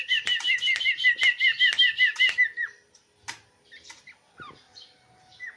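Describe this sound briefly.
A caged songbird calling in fast runs of short, repeated chirps, each with a sharp click.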